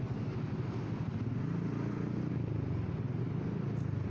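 Honda Forza 300 scooter's single-cylinder engine running at low speed in traffic, a steady low exhaust note coming from its broken exhaust pipe.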